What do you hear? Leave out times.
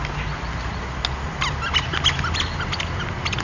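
Outdoor ambience with small birds chirping in the background, scattered light ticks and a steady low hum underneath.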